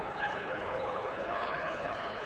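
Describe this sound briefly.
Indistinct voices calling out in a large sports hall.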